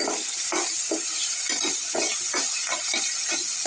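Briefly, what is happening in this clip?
Cauliflower florets and spinach frying in oil in a stainless steel pan, sizzling, while a spatula stirs them with many short taps and scrapes against the pan. The sizzle slowly fades as the stirring goes on.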